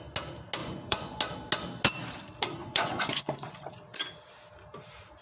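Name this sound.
metal knocking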